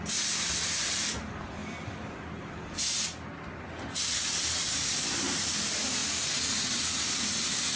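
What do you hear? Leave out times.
Air spray gun hissing as it sprays clear top coat onto oak kitchen cabinets, triggered on and off.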